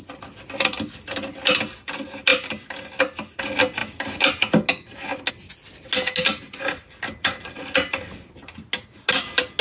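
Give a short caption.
A steel 14 mm open-end spanner clicking and scraping against a hex axle nut as it is swung back and forth and re-seated on the flats: a series of irregular sharp metal clicks.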